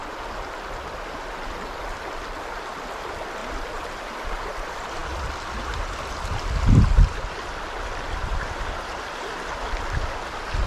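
River water rushing steadily over a riffle, an even noise. Two short low thumps come through, about six and a half seconds in and near the end.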